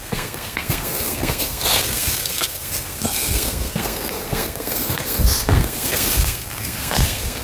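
Footsteps and clothing rustle as a person walks across artificial putting turf, with a few soft low thuds.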